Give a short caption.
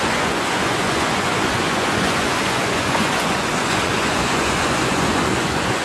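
Sea surf washing onto the shore in a steady rush of noise that swells and eases slowly.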